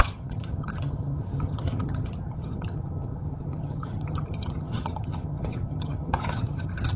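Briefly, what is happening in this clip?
Puppy gnawing a cooked lamb rib bone, with irregular crunching and cracking as her teeth work on the bone.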